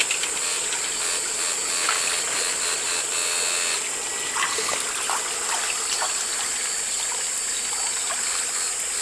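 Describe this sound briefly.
Shallow stream water trickling, with scattered small knocks and splashes, under a steady high-pitched hiss.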